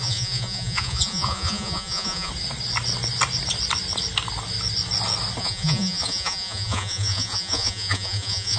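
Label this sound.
insect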